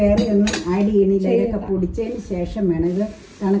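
A stainless-steel pan being handled and tilted on a stone countertop, with light metal knocks and scraping, under a woman's talking voice; about three seconds in there is a short rustling, scraping noise while the voice pauses.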